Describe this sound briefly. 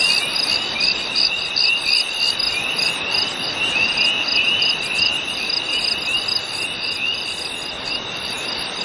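A night chorus of crickets.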